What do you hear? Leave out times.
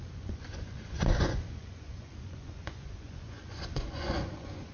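Cross-stitch needle and cotton thread going through 14-count Aida cloth.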